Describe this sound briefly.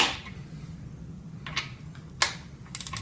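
Click-type torque wrench clicking sharply as bolts in a 5.7L HEMI's bottom end reach set torque, with a scatter of lighter clicks.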